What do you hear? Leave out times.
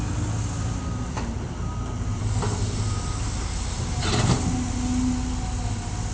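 Caterpillar hydraulic excavator engine running steadily under load as it digs soil.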